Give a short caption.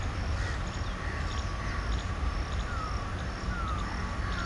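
Crows cawing again and again over a fast, rhythmic high chirring of insects, with a low rumble underneath.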